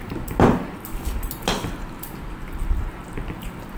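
Eating rice and curry by hand off a plate: soft squishing of fingers mixing the food, with two sharp clicks about a second apart near the start.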